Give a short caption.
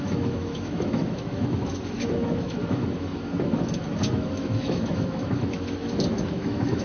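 Rain tapping on the windows and roof of a double-decker bus, heard from inside the cabin as many small drop clicks. Under it is a steady low rumble from the standing bus's running engine.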